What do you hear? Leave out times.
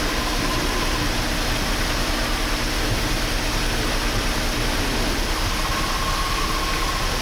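Steady background noise with a low hum, like a fan or air handling.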